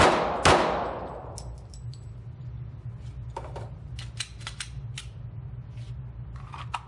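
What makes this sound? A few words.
pistol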